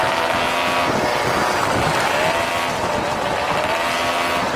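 Moped engines running on a group ride, the engine note rising and falling over and over, over a steady noisy rush.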